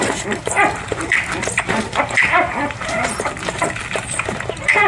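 Newborn puppy suckling formula from a small nursing bottle: soft wet sucking and smacking clicks, with three short, sharper sounds about a second in, near the middle and near the end.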